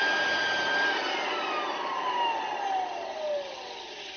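Clarke American Sanders Super 7 floor edger running at full speed with a loud, steady high whine. About a second in it is switched off and winds down, the whine falling steadily in pitch as the disc spins toward a stop. This is a brief test run with the pad touched to the floor to check where the disc cuts after a wheel adjustment.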